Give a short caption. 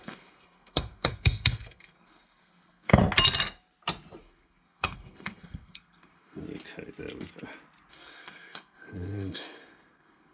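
Hammer striking a pin punch to drive the pivot pin out of a Suzuki SV1000 gear-shift toe peg clamped in a steel bench vice.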